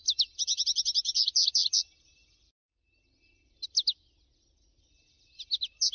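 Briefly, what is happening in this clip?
American goldfinch singing.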